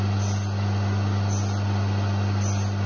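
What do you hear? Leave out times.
Brierley drill grinder running on its three-phase motor with a steady low hum, while a small drill's point is ground on the wheel.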